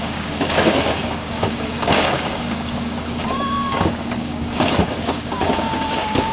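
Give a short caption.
Heavy diesel earthmoving machinery running steadily while rocks clatter and knock again and again.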